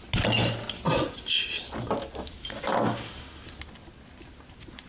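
Knocks and clicks of a small metal carburetor and hand tools handled on a workbench while the float hinge pin is pulled out with needle-nose pliers. Three sharper knocks stand out, the loudest about half a second in, with light tinkling and scraping between.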